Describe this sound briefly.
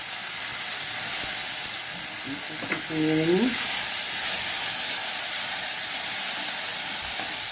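Green chillies, garlic and ginger frying in hot oil in a granite-coated kadai: a steady sizzle, with a wooden spatula stirring and now and then tapping the pan.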